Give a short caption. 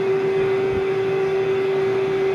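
2004 Ganesh GT 1850 CNC lathe running under power, giving a steady, even hum.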